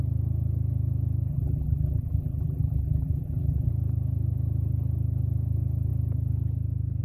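Dodge SRT-4's turbocharged 2.4-litre four-cylinder idling steadily, its exhaust heard from right underneath the car, a deep even drone that eases slightly near the end.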